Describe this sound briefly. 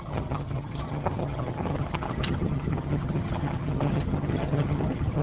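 A vehicle driving over a rough, unpaved road, heard from inside.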